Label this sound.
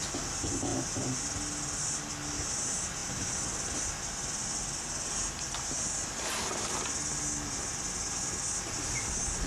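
insects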